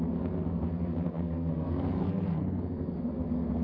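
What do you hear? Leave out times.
Tethered quadcopter's electric motors and propellers buzzing steadily in flight, heard close from a camera on the aircraft itself. The pitch wavers slightly as the motors adjust speed.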